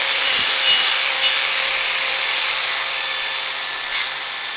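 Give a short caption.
Cordless angle grinder running against plasma-cut steel, knocking the cutting dross off the edges of the letters. It starts and stops abruptly several times.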